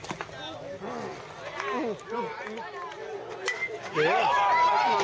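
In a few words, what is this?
baseball bat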